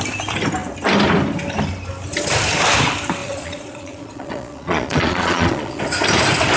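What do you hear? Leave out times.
Komatsu 200 excavator's diesel engine running while its bucket and thumb pull down a brick chimney.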